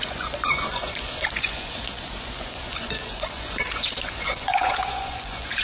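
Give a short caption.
Hands splashing and rinsing in a glass bowl of water, with drips and trickles and small scattered clicks.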